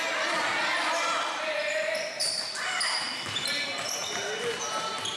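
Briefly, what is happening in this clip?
Basketballs bouncing on a hardwood gym floor under continuous talking and shouting from players and spectators, echoing in a large hall.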